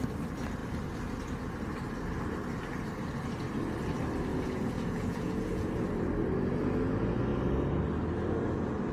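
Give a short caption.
Steady rush of running tap water.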